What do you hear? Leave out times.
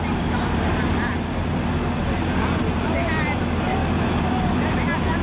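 Fire engine's diesel running steadily while it pumps water to the hose lines, with firefighters' voices over the engine.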